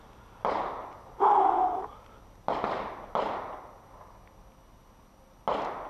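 Heckler & Koch P30 LEM 9mm pistol firing five shots at an uneven pace, each followed by a short echo; the second shot is the loudest.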